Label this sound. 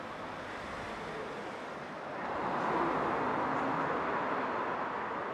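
vehicle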